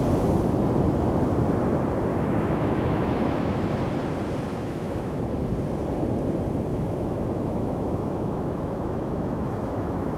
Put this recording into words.
In the beach, Sound of the waves, Very hot weather, Zoom H2n MS+ XY